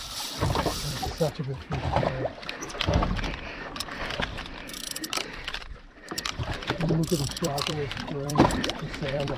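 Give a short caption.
Indistinct voices over wind and water noise.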